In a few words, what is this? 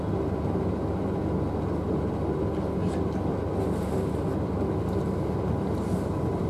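background noise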